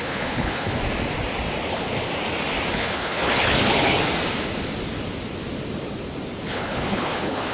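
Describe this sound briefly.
Surf washing onto a sandy beach: a steady rush that swells louder a few times, with wind buffeting the microphone.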